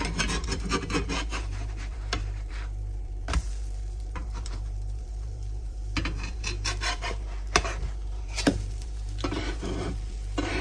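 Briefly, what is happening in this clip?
A slotted spatula scraping and tapping on a nonstick frying pan as pancakes are lifted and flipped.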